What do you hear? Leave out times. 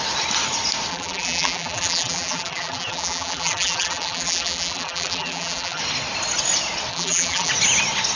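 Many small birds chirping in bare trees, a busy scatter of short, high calls with no steady rhythm.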